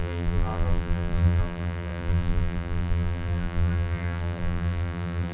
Zhonghe-Xinlu Line, Taipei City - Zhonghe-Xinlu Line
from Guting Station to Dingxi Station, Sony PCM D50 + Soundman OKM II